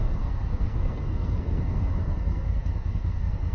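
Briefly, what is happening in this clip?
Honda Africa Twin CRF1000L's parallel-twin engine under way, its note rising as the bike accelerates and dropping at each gear change.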